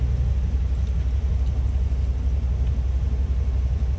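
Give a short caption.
Riding lawn mower's small engine running steadily at a low pitch.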